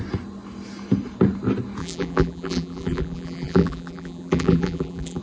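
Removable lid of a Bodega 80-quart portable fridge-freezer being worked loose from its knob-and-slit hinge by hand: irregular knocks, taps and clunks of the lid against the cabinet, a few of them sharper than the rest.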